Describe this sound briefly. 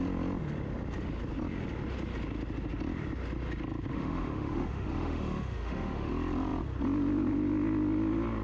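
Dirt bike engine being ridden on a trail, the throttle opening and closing so the engine note keeps rising and falling, with frequent knocks and rattles from the bike going over rough ground.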